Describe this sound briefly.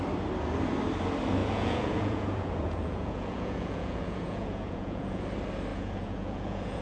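City street traffic: cars and vans running past steadily.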